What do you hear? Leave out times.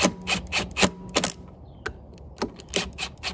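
Cordless impact driver running the check-valve plugs down into a CAT pressure washer pump head in short trigger bursts.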